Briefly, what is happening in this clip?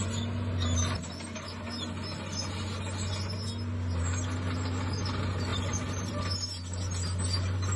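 Heavy diesel earthmoving machinery running under load: a steady, deep engine drone.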